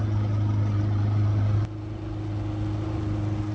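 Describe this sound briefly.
A 25-horsepower outboard motor running steadily with a low, even hum.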